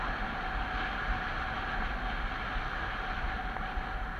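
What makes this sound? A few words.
skis on snow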